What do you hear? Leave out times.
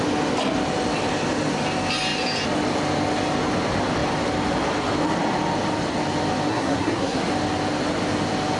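Steady machinery noise in a factory hall.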